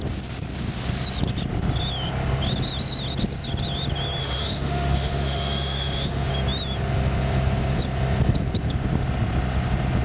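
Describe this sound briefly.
BMW boxer flat-twin motorcycle engine running at a steady cruise, with wind and road rush on the on-board microphone.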